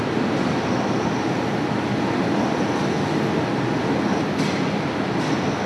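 Steady din of tea seed oil mill machinery running: motors, conveyors and processing equipment, with a couple of faint clicks near the end.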